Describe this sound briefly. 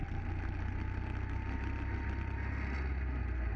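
A go-kart engine heard from on board, its pitch repeatedly rising on the straights and falling into the corners as the driver accelerates and lifts around the track, over a heavy low rumble.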